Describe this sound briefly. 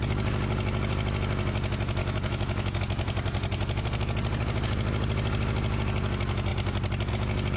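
Gehl 4400 skid steer's gasoline engine running steadily while driving, with a slight miss: one cylinder fires only now and then after the engine was flooded, and the operator thinks it may need a new spark plug.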